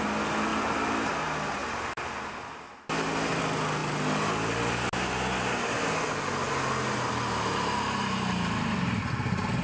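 Freshly rebuilt Robin EC25 single-cylinder two-stroke golf-cart engine running as the cart drives. The sound fades away until it cuts off abruptly about two and a half seconds in, then returns at full level, with the engine's pitch dipping and rising near the end.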